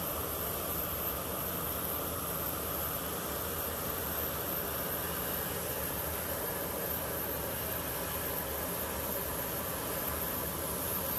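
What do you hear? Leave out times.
Boeing 737 airliner's jet engines running at idle on the ramp.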